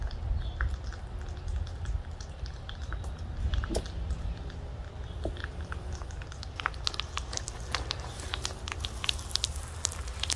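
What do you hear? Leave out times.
Scattered clinks, scrapes and crackles of a steel stirring rod and tongs working a crucible in a propane melting furnace, over a low steady rumble.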